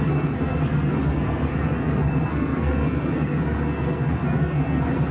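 Steady hum and rush of a jet airliner's turbofan engines and airflow in flight, heard inside the cabin.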